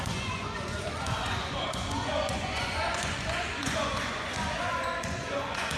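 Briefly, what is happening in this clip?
Basketballs bouncing on a hardwood gym floor, many sharp bounces through the whole stretch, over a steady background of many people's voices.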